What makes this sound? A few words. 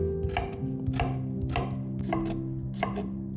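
knife chopping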